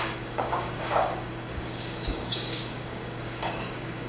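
A metal spoon scraping and clinking against a mustard jar as grainy mustard is spooned out: soft scrapes first, then a quick cluster of sharp clinks about two seconds in and one more a second later.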